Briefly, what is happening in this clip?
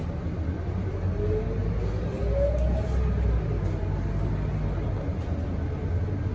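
Scania K230UB single-deck bus's five-cylinder diesel engine heard from inside the cabin, pulling away from a stop and accelerating.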